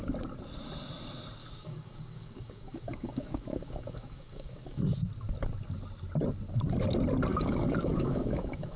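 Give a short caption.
Open-circuit scuba regulator breathing heard underwater, close to the microphone in a waterproof camera case on the diver's mask strap.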